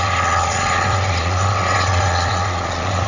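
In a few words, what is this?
locomotive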